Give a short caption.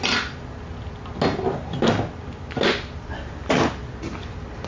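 A series of sharp steel-on-steel clinks and knocks.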